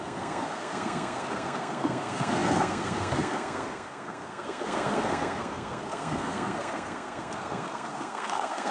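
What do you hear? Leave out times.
Small sea waves breaking and washing up onto a sandy beach.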